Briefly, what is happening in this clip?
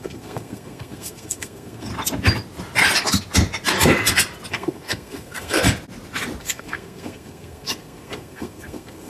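Hands handling and fitting parts of a car pedal assembly with its master cylinders.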